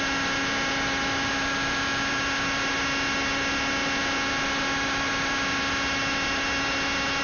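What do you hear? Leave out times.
Model helicopter's engine and rotor running at a steady, unchanging pitch, loud and close to the onboard camera's microphone.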